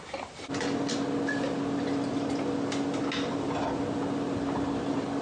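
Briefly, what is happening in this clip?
Mead must (honey and water) sloshing inside a one-gallon glass carboy as it is shaken to mix, a quick, irregular patter of small splashes and knocks.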